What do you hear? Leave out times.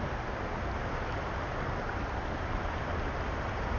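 A steady rush of river water and wind on the microphone, even throughout, with a low rumble.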